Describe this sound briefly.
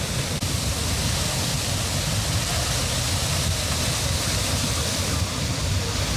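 Water gushing in a tall spray from a fire hydrant knocked open by a car, a steady rushing roar of uncontrolled full flow.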